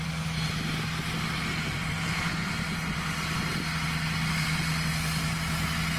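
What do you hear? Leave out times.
John Deere 8320R tractor's diesel engine running steadily under load, pulling a planter, with a low, even hum.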